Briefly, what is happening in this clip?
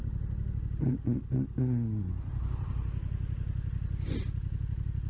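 Motorcycle engine running steadily at low road speed while riding, heard close up from the rider's position.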